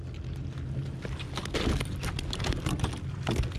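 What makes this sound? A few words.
handling noise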